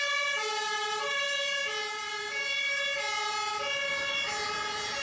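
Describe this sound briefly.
Several German emergency vehicles passing with two-tone Martinshorn sirens sounding, the sirens overlapping out of step.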